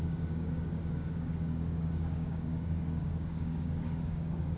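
A steady low machine hum, even and unbroken.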